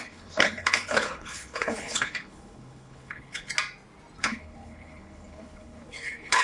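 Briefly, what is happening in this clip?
Metal spoon scraping and clinking against a stainless steel idli plate while steamed rava idlis are prised out and set on a serving plate, in scattered bursts of taps and scrapes with short pauses between.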